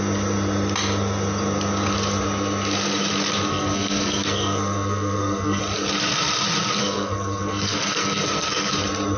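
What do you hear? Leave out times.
Table-mounted industrial sewing machine stitching a seam through layered fabric, over a steady motor hum.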